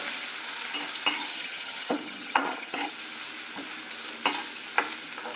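Sliced onions frying in oil in a metal kadai, a steady sizzle, while a metal spoon stirs them, scraping and knocking against the pan several times.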